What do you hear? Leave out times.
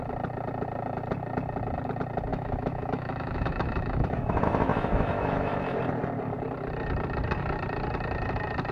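Paramotor engine idling steadily.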